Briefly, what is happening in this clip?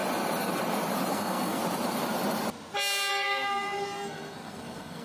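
A green light-rail tram runs past on its track. After a cut, a diesel locomotive hauling passenger coaches approaches and sounds its multi-tone horn.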